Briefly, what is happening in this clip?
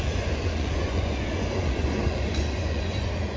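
Freight cars of a Florida East Coast Railway train rolling past: a continuous rumble and clatter of steel wheels on rail that grows louder through the pass, with a faint high wheel squeal at times.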